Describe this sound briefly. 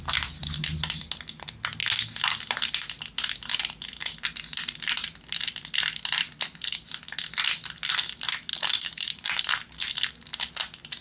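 Plastic and foil-lined candy bar wrappers crinkling and crackling as hands squeeze, twist, pull open and crumple them. A dense, irregular stream of sharp crackles with short pauses.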